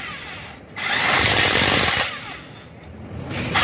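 Electric impact wrench running in bursts of a second or so on the bolts of a Hino 7D diesel cylinder head: one burst stops just as the sound begins, another runs from about a second in for just over a second, and a third starts near the end.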